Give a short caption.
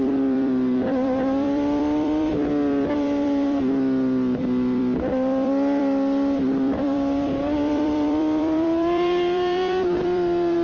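Suzuki GSX-R1000R's inline-four engine running hard through its exhaust. The pitch rises and falls over the bends, and the note breaks off briefly now and then.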